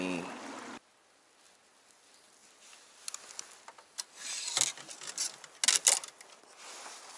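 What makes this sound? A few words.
fishing tackle handling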